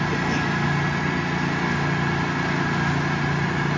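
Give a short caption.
Engine-driven hot-water pressure washer rig running steadily with a constant hum.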